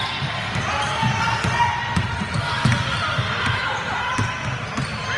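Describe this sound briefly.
A basketball bouncing on a hardwood gym floor during play, short thuds in an echoing hall, under the chatter and calls of players and spectators.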